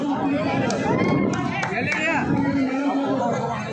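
Several spectators and players chattering and calling out at once, one voice rising in a call about a second in. A few short sharp clicks or claps come in the first two seconds.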